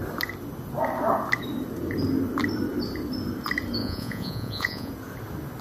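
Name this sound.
footsteps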